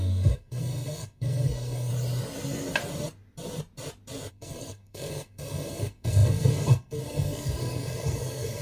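FM radio receiver giving static hiss with a weak, distant station faintly underneath. It is broken by a string of short dropouts to silence, coming fastest midway, as the tuner is stepped between 87.75 and 87.85 MHz. This is typical of a weak sporadic-E signal.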